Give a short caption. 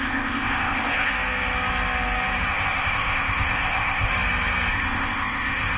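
2016 BMW S1000RR's 999 cc inline-four engine pulling at track speed, heard from on board over low wind rush. Its pitch holds and dips through the corners.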